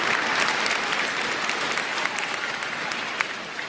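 Arena crowd applauding a point just won, the clapping fading away through the last couple of seconds, with one sharp knock about three and a half seconds in.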